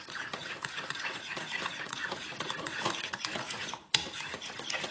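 Metal spoon stirring a thick mayonnaise-and-yogurt sauce in a ceramic bowl: continuous scraping with small clinks of the spoon against the bowl, and one sharper clink about four seconds in.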